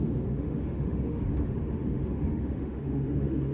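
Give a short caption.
Engine and road rumble heard inside the cabin of a Daihatsu Terios (1.5-litre four-cylinder) while driving on a highway.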